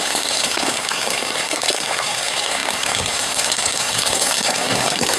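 Flash-flood runoff rushing down a street in the rain, a steady hiss of water with scattered small ticks of cobbles knocking along in the flow. A single sharp click about half a second in.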